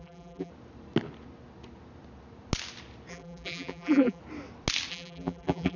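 Sharp cracks of throw-down bang snaps (snap pops) going off: single loud pops about one, three and five seconds in, then a quick run of smaller snaps near the end.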